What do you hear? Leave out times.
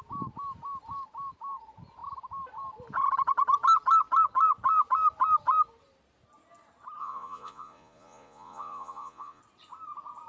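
Zebra dove (perkutut) singing.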